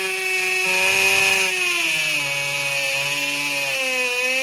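Flex FX1271T 24V brushless hammer drill in second speed without turbo, drilling into concrete with a masonry bit. Its motor and gear whine runs steadily, and the pitch sags and wavers under load as the bit bites.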